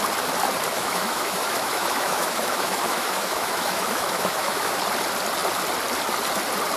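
Shallow stream flowing over rocks and a small drop between stones: steady running water.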